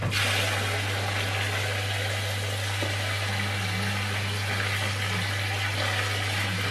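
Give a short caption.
Kitchen tap running hot water into a plastic bowl of rice as the rice is washed.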